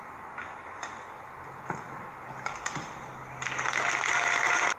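Badminton rally: sharp racket-on-shuttlecock hits about once a second. Then, about three and a half seconds in, a loud burst of crowd cheering and applause for about a second as the point is won, cut off suddenly.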